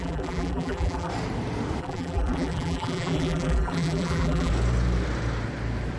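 Street traffic: a car's engine grows louder as it drives past close by, loudest about five seconds in, then fades, over a steady hum of road noise.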